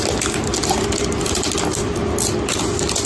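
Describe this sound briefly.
Foil booster-pack wrapper crinkling in the hands as it is peeled open and the cards are slid out: a busy run of quick crackles and ticks.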